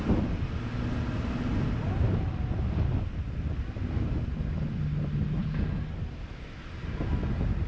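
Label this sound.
wind noise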